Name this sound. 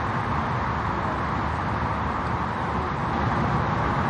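jet engine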